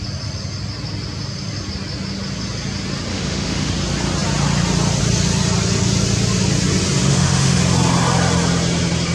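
A motor vehicle's engine hum that swells, loudest about seven and a half seconds in, then eases off. A high pulsing buzz runs over it, and there is a click at the very start.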